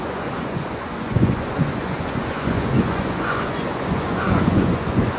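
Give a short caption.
Wind buffeting the microphone over a steady hiss of sea surf.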